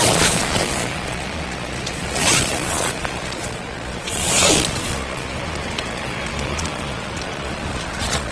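Footsteps crunching in fresh snow: a flurry of steps at first, then slowing to a few single soft crunches about two seconds apart.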